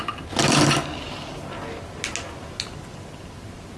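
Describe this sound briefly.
Small hard candy balls spilling out of a plastic bag and clattering and bouncing on a tabletop, in two rattling bursts with a few single clicks between and after.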